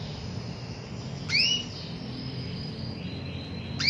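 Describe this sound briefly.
Canary calling and singing.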